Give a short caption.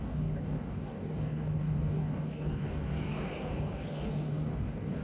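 Heavy diesel truck engine heard from inside the cab, running steadily on a long mountain descent, with its turbo audible. A few brief hissing whooshes rise over it several times.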